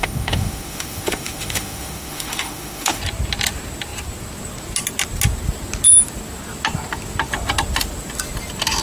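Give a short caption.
Scattered metallic clicks and clinks from taking apart a car alternator's aluminium housing as its long through-bolts are worked out.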